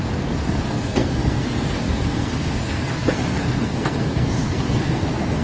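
Extreme storm winds, which the filmer puts at about 75 to 80 mph, blowing as a loud, deep, unbroken rush, with a few faint knocks from flying debris about a second in and again past three and four seconds.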